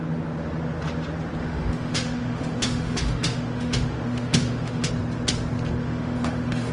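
Bare hands pressing and smoothing cork wallcovering onto a wall, making irregular light clicks and crackles from about two seconds in, over a steady background hum.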